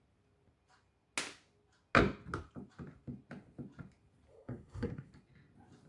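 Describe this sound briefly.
Hand tools and chainsaw parts knocking and clattering on a metal workbench while a chainsaw is taken apart.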